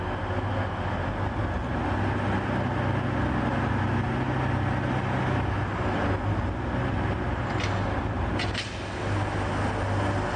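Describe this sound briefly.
Class 185 diesel multiple units' underfloor diesel engines running with a steady, loud drone as one unit creeps in to couple.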